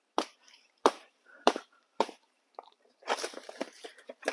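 About five sharp knocks on a bucket lying on its side on concrete, with a scraping rustle between them. The bucket is being knocked about to loosen a yacon plant's root ball packed very tight inside it.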